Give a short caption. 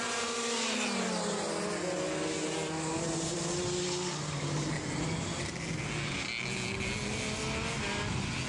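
Racing go-kart engines revving up and easing off as karts lap the circuit, with pitch rising on the straights and falling into the corners.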